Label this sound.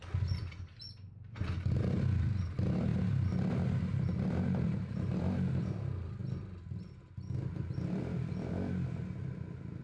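mini bike engine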